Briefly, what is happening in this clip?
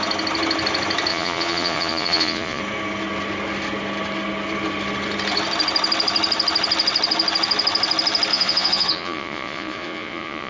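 Drill press motor running steadily while a twist bit bores into a jarrah hardwood end cap.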